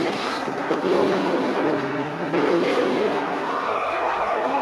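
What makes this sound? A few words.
car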